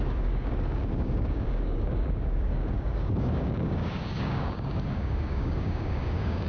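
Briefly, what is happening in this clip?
Loud steady wind rushing over a helmet camera's microphone as a skydiver leaves the open door of the jump plane and falls freely.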